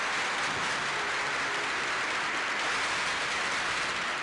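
Large audience applauding: a dense, steady roll of clapping that swelled up just before and holds evenly throughout.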